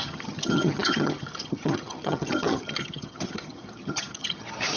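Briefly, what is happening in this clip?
Chopsticks clicking and clinking against ceramic bowls and plates, mixed with wet sounds of saucy braised pork backbone being picked apart and eaten.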